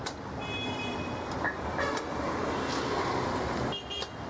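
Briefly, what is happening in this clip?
Street traffic with vehicle horns tooting again and again. A few sharp knocks come through.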